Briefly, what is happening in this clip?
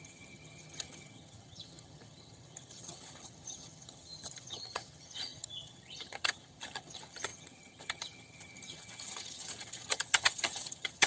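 Wire-mesh snake trap being handled by hand, its wire clicking and rattling in sharp ticks.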